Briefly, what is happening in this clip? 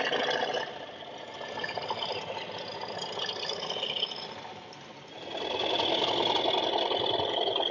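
OO gauge Accurascale Class 37 model locomotive running on the track, its factory-fitted ESU LokSound 5 decoder playing the diesel engine sound through the onboard speaker, with the rattle of the wheels on the rails.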